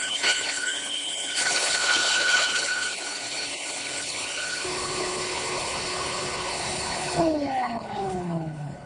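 Shop vac running with a high steady whine while it sucks dirt out of a culvert through its hose. About four and a half seconds in its sound changes, and near the end it is switched off: the motor winds down with a falling pitch.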